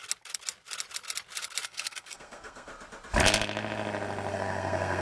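A car engine cranking on the starter with a quick, even clicking beat, then catching a little over three seconds in with a sudden jump in level and running on steadily.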